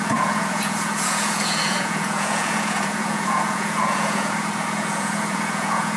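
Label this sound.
breathing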